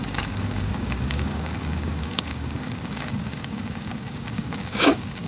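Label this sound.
fire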